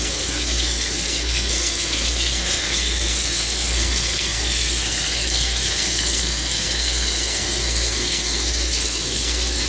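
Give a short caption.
A steady, even hiss with a low hum underneath, unchanged throughout.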